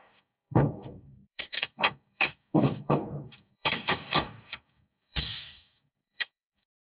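Metal clinks and clicks of a bolt and socket wrench being handled against a cast-iron bracket on a workbench: an irregular run of sharp taps, a few with a short ringing tone, and a couple of dull thuds.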